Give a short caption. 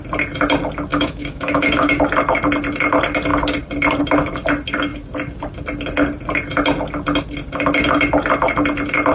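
Hot water poured in a thin stream from a gooseneck kettle onto coffee grounds in a paper filter, with brewed coffee trickling and dripping into the glass server below.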